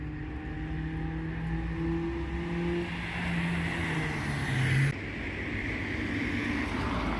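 A motor vehicle approaching on the street, its steady engine tone and tyre hiss growing louder, the pitch dipping just as it passes before the sound cuts off abruptly about five seconds in. Steady street noise follows.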